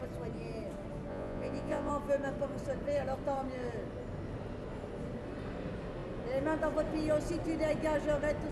Midi Station, Brussels, a mad woman talking alone.
A woman talking alone in the Midi Station. Une femme parle toute seule dans la Gare du Midi.
Saint-Gilles, Belgium